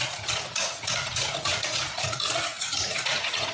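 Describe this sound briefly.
Wire whisk beating egg, sugar and cornstarch with a little orange juice in a metal mixing bowl.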